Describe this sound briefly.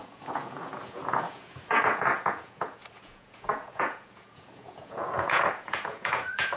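Wooden pegs of a Nina Ottosson Dog Fighter puzzle toy clattering and knocking against the wooden board and the hardwood floor as a Norwich terrier puppy works them loose.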